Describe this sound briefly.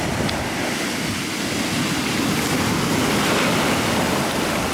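Ocean surf breaking and washing up the shore, the rush of water swelling and fading several times as waves come in.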